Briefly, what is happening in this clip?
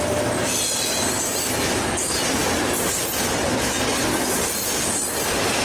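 Diesel freight locomotive horn sounding as the lead units pass close by.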